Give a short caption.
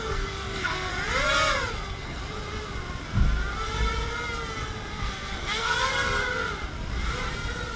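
Hobbyking Color 250 quadcopter's four brushless motors and propellers whining in flight, the pitch rising and falling over and over as the throttle changes.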